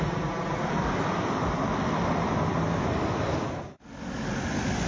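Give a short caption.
Separate outdoor clips cut one after another. First comes a loud steady rumble. Next is road traffic, with a vehicle's engine rising in pitch in steps as it pulls away.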